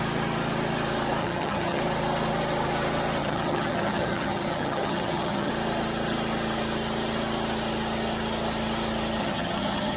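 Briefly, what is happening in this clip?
Norwood Frontier OS-23 portable bandsaw mill running steadily, its engine holding a constant pitch while the band blade cuts along a poplar log.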